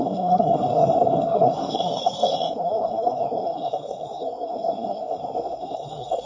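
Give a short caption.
Muffled underwater sound of scuba divers breathing through their regulators: exhaled bubbles gurgling over a steady hum.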